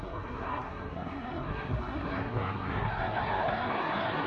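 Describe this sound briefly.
Blue Angels F/A-18 Super Hornet jets flying past.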